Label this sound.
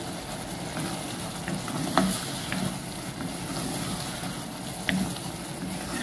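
cooking pot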